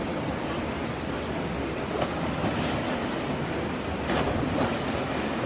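Waterfall pouring into a pool, a steady rushing noise that holds at one level.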